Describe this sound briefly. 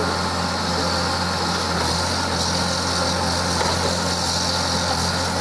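Timberjack forest harvester's diesel engine running steadily under load while its hydraulic boom swings the harvester head.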